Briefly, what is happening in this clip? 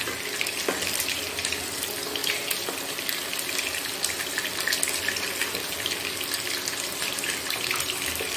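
Battered chicken pakoras frying in oil in a nonstick wok on low heat: a steady fine sizzle and crackle.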